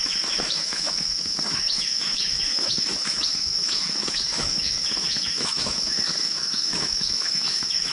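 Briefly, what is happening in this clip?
Forest ambience: a steady high-pitched insect drone with birds chirping now and then, and footsteps crunching and brushing through undergrowth.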